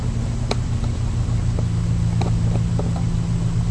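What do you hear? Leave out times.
Scattered faint clicks of plastic K'nex parts being handled as the catapult is reset and loaded, over a steady low electrical hum.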